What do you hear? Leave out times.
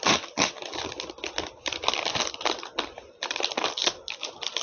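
Shiny plastic wrapper of a chocolate-coated ice cream bar crinkling and crackling as it is peeled open by hand.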